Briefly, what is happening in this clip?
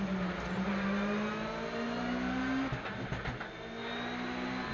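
Hyundai i20 WRC rally car's 1.6-litre turbocharged four-cylinder engine under hard driving, heard from inside the cabin, its revs climbing and dropping again and again through the gear changes.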